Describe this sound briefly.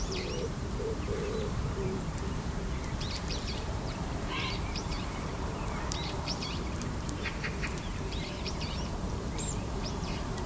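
Birds chirping and calling in short, scattered notes over a steady low background rumble of outdoor ambience.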